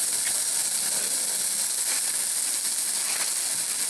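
Marbled Kobe beef steak sizzling steadily in a hot cast-iron skillet, with a few faint pops.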